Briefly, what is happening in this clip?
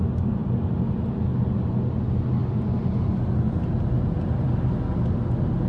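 Car driving along a city street, heard from the car it is filmed from.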